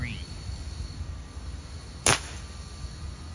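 A scoped air rifle fired once, a single short sharp crack a little past halfway, over a steady low background rumble.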